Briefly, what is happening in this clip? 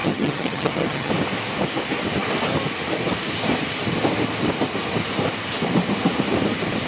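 Electric-hauled express passenger train running at speed: a steady rumble with rapid, irregular clatter of the wheels on the rails.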